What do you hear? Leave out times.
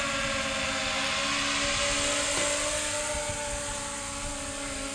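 DJI Phantom 3 Professional quadcopter's propellers buzzing as it hovers low and comes in to land.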